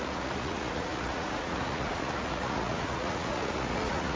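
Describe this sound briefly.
Steady, dense roadside noise from a marathon passing by: a continuous wash of sound from the runners and the crowd lining the street, with no single sound standing out.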